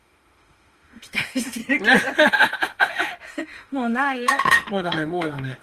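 Utensils clinking against a dish in a quick run of sharp clicks during the first half, followed by a high, wavering vocal sound in the second half.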